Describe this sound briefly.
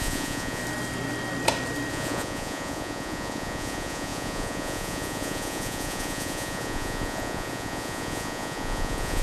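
A steady mechanical whirring drone, like a fan.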